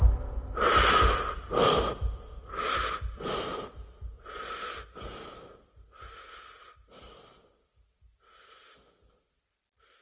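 A person breathing heavily in slow in-and-out breaths that grow steadily fainter and die away before the end.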